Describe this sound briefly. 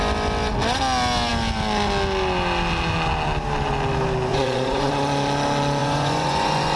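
Formula Junior racing car's engine heard onboard at racing speed, its pitch swinging as the driver works the throttle and gears.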